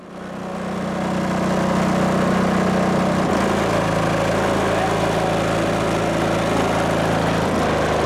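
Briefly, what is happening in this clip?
Very loud bass from high-powered car-audio subwoofers.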